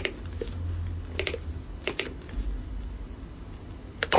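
Several sharp clicks of buttons being pressed on the red control unit of a power-flushing machine. Near the end the machine starts with a sudden loud burst of running that lasts under a second.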